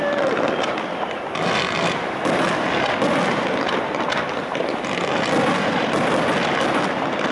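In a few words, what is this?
fireworks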